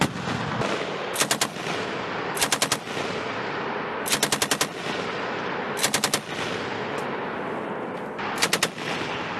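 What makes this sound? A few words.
machine gun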